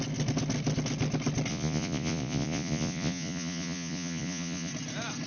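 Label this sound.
car engine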